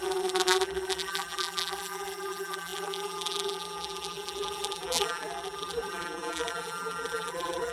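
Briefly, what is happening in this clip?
ZMR250 250-class FPV quadcopter's brushless motors and propellers whining, heard from the craft's onboard camera. The motors run steadily at one pitch.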